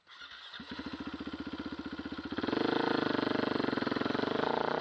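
Dirt bike engine running with an even pulsing beat, coming up to higher revs about two and a half seconds in and revving harder near the end.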